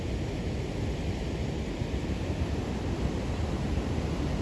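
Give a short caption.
Steady roar of the Niagara River's rushing rapids near the falls.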